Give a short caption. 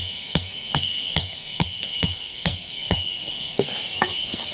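A wooden stake being driven into the ground with a wooden baton.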